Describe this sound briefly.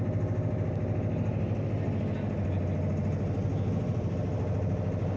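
A wooden fishing boat's engine running steadily under way, a loud, even, rapid throb.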